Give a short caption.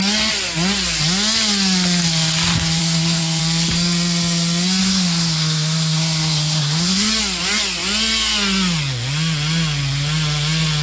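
Stihl chainsaw cutting at full throttle, its engine note dipping and rising as the chain bites into the wood.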